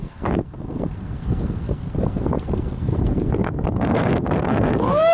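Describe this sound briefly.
Wind buffeting the microphone of a camera on a moving bicycle: a loud, steady rush broken by many short knocks and bumps.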